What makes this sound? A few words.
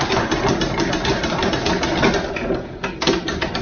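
cleaning rod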